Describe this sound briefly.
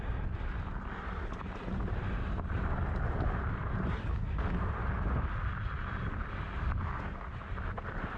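Riding noise from a Trek Stache 29+ hardtail mountain bike on a rocky desert trail: its 3-inch-wide tyres rolling over dirt and rock, with scattered clicks and rattles from the bike, under a steady low rumble of wind on the microphone.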